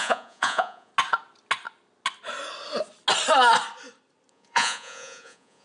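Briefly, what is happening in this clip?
A young man coughing hard in a quick run of harsh bursts, with a hoarse cry or two in between, after snorting cocoa powder and sugar up a straw.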